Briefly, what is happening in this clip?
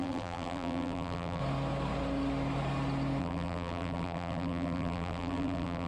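John Deere 648R stand-on mower running steadily with its blades engaged, mulching wet leaves with X-Blades on the 48-inch deck.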